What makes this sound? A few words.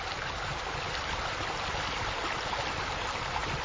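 running water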